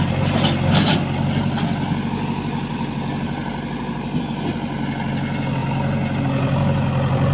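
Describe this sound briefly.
JCB 3DX backhoe loader's diesel engine running steadily.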